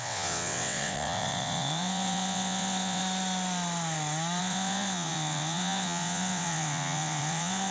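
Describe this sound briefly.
Two-stroke chainsaw at full throttle cutting into a thick birch trunk near its base, the engine speed wavering under the load of the cut.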